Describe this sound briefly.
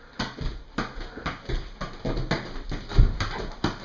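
Soccer ball being juggled and kicked on a hardwood floor.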